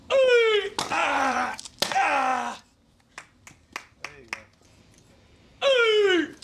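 A martial artist's loud kiai shouts, each falling in pitch, with two sharp cracks of strikes against a held wooden board between them, a few scattered claps, and another shout near the end.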